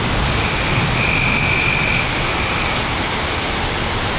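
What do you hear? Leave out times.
Steady rain falling.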